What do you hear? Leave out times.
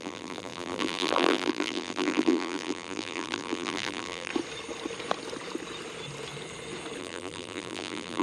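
Shallow paddy water splashing and trickling as a hand and feet move through the water and soft mud of a flooded rice field, in uneven bursts with small clicks and rustles.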